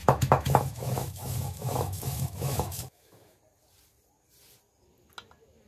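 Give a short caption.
Stone roller of an ammi grinding stone pushed quickly back and forth over soaked turmeric, grinding it to a fine paste.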